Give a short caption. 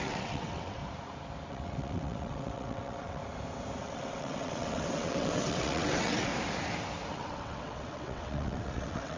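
A line of heavy lorries driving past one after another, each one's diesel engine and tyres swelling up and fading away, about six passes in all.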